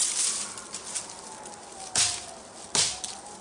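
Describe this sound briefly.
A heavy 8 mm thick Camillus Carbon V kukri chopping limbs off a fallen tree: five sharp blade strikes into wood, spaced unevenly, with rustling of dry leaves and twigs between them.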